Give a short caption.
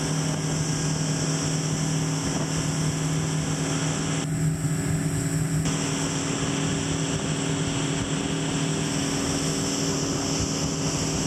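Mercury outboard motor running steadily at speed, a constant low hum, over the rush of the wake and wind noise on the microphone.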